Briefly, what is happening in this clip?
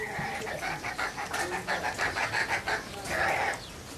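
An animal calling.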